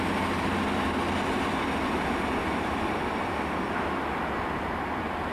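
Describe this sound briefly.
A Transport for Wales multiple-unit passenger train pulling in and running past close by, its engine and wheel noise growing louder.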